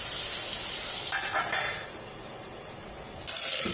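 Ivy gourd and tomato sizzling in oil in a cast-iron pan, with a few sharp metal clanks as a stainless steel lid is set on the pan about one and a half seconds in. After that the sizzle turns quieter. A short, louder rush of noise comes near the end.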